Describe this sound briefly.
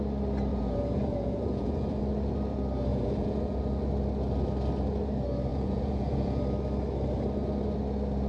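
Small crawler dozer's diesel engine running steadily while the machine tracks across the ground.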